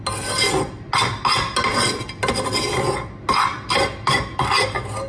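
Metal spoon scraping and scooping against stainless steel pots as broth is ladled over the layered bread: a run of about ten short scrapes over five seconds, stopping near the end.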